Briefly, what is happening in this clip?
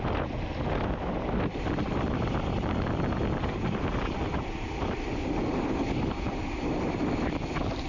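Steady, loud wind noise buffeting the microphone of an action camera on a moving bicycle.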